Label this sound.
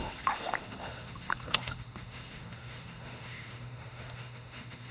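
water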